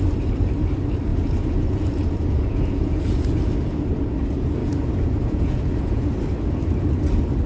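Steady low rumble inside an airliner's cabin as it taxis after landing.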